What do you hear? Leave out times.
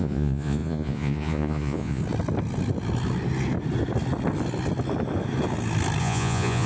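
Diesel farm tractor engine running under load as it tows a trolley heavily loaded with soil.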